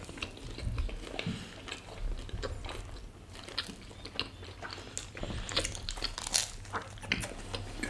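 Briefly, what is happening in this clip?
Two people biting into and chewing pizza slices, with crunches of crust and many irregular small clicks and crackles of chewing.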